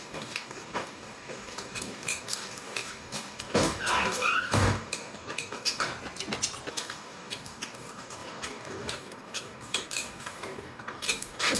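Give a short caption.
Chopsticks clicking and tapping against porcelain plates and bowls at a table, in scattered small knocks.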